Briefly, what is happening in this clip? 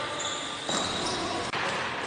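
A basketball being dribbled on a gym floor amid players running.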